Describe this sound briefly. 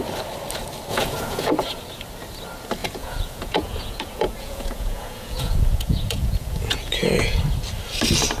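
Scattered small clicks and taps of hand work on an RC boat's steering linkage and fittings.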